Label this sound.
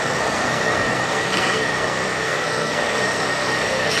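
barbell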